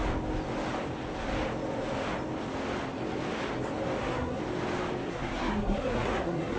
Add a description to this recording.
These wind power plants are of the first ones built in our country (1994), I recorded there in 1995, about their present (2012) technical condition I have no idea.